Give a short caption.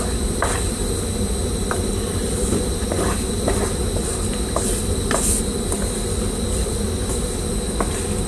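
A wooden spatula stirring thick, simmering sago pearls in a pan, with scattered light clicks and knocks of the spatula against the pan. A steady high-pitched whine and a low rumble run beneath it.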